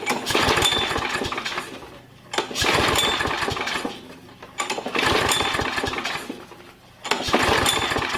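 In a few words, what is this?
lawn mower engine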